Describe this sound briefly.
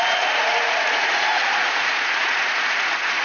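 Large audience applauding steadily.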